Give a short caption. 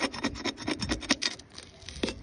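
Flat steel pry bar scraping and rasping against the gritty surface of 3-tab asphalt shingles in several bouts with short pauses, as it is worked under a shingle tab to break the adhesive seal strip.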